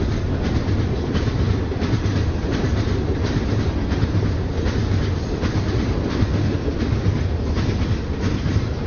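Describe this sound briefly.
CSX mixed freight train rolling past close by: a steady rumble of steel wheels on rail with a continuous clatter of clicks as the car wheels run over rail joints.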